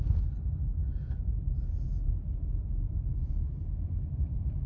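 Steady low rumble of a car driving on a wet road, heard from inside the cabin: tyre and road noise with the engine underneath.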